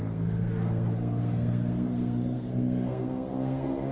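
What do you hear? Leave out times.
An engine running close by: a steady pitched hum whose pitch shifts slightly up and down.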